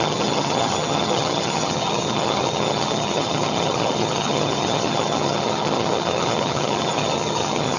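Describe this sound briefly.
Drag-racing dragster's engine idling loudly and steadily, with a thin high whine held over the roar and no revving.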